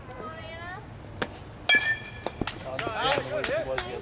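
Softball bat striking the pitched ball with a single sharp, ringing ping about halfway through. Several voices call out just after.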